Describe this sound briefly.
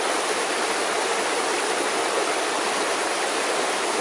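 River water flowing, a steady, even rushing that does not change.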